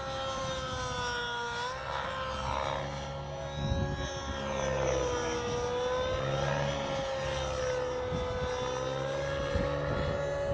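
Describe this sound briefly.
Nitro-powered radio-controlled helicopter (SAB Goblin Black Nitro) in flight: its glow engine and rotors run at a steady high note that wavers slightly in pitch.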